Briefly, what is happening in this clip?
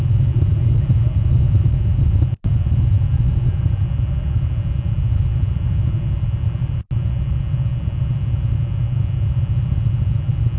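Steady low rumble picked up by an outdoor nest-camera microphone on a live stream.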